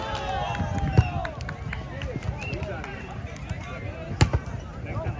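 Players and spectators at a grass volleyball game calling out in overlapping voices. About four seconds in comes one sharp slap of a hand striking the volleyball, the loudest sound here.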